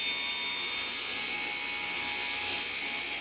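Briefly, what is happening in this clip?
Table saw with an 80-tooth crosscut blade starting up and running.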